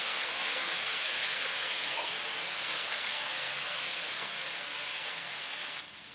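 Water poured into a hot frying pan of sautéed vegetables, hissing steadily as it flashes to steam while the vegetables are stirred with a wooden spatula. The hiss cuts off suddenly near the end.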